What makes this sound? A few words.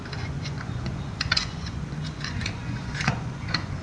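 knife block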